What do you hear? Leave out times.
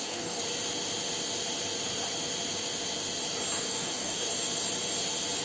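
Masterwood CNC machining centre running steadily: an even whooshing hum with a steady high whine over it.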